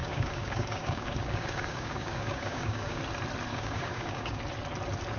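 Sardine-ball tajine faintly simmering in its clay dish: a soft, steady bubbling of the sauce.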